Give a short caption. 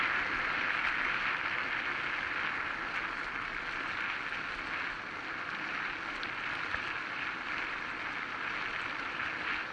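Electric bike rolling along a forest dirt track: a steady, hissy rolling noise of tyres on the ground with a few small clicks and rattles.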